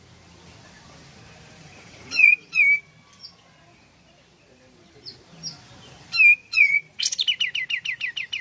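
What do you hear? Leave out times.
Olive-winged bulbul (kapas tembak) singing: two pairs of sharp whistled notes.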